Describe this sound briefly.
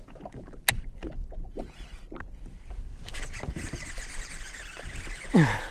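Water sloshing and knocking against a fishing kayak's hull, with scattered sharp clicks.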